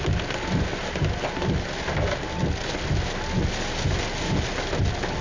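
Heavy wind-driven rain hissing steadily in a severe thunderstorm squall, with a run of low thumps about two a second.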